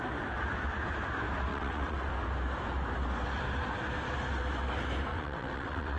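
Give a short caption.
Steady road traffic passing below.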